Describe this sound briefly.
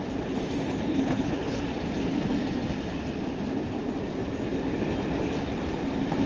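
A French SNCF electric locomotive and its train of passenger coaches rolling past.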